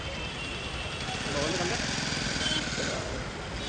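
Motorcycle engine passing close over busy street traffic, growing louder about midway and easing off toward the end, with people's voices talking in the background.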